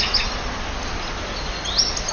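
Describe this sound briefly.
Songbirds singing in a garden: short repeated chirping phrases and trills from more than one bird, over a faint low rumble.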